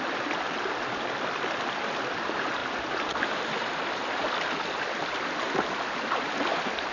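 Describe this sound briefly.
Steady rushing of a shallow stream flowing over rocks, with a few brief clicks over it.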